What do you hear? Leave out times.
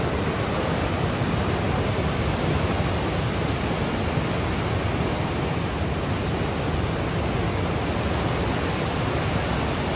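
Niagara River's class 6 whitewater rapids rushing close by.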